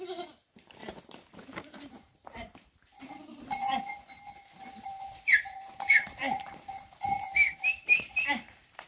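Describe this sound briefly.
A herd of goats and sheep on the move over stony ground: a clatter of hooves on loose rock, with a steady bell-like ringing throughout.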